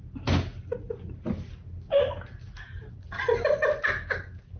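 A woman laughing in bursts, ending in a run of quick, rhythmic laughs in the last two seconds, with a short sharp sound about half a second in.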